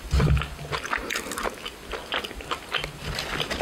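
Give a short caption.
Close-miked chewing of boiled pork and napa cabbage wraps: a steady run of crisp crunches and wet mouth clicks, with a few deeper thuds along the way.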